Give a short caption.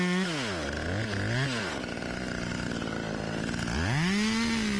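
Two-stroke chainsaw revving up and cutting into white pine, its engine pitch sagging and wavering under load.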